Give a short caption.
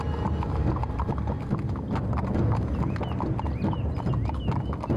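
Hooves of several horses beating on a dirt track, a dense, continuous clatter of hoofbeats as the riders move at speed.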